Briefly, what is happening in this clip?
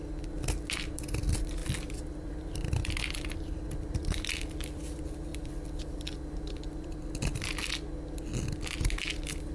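Utility knife blade cutting and shaving a bar of soap: a run of short, sharp cracks and scrapes at an uneven pace as chips and curls break off, over a faint steady hum.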